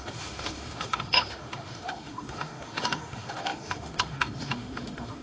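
A spoon stirring thick cocoa oatmeal in a glass bowl, clicking and tapping irregularly against the glass, several knocks a second.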